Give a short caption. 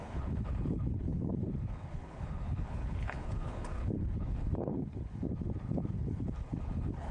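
Wind buffeting the microphone: a loud, uneven low rumble with gusty swells.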